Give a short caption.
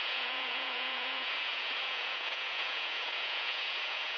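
Grundig Yacht Boy 215 radio's speaker giving loud, steady static hiss between stations as the tuning knob is turned, with faint steady tones under the hiss.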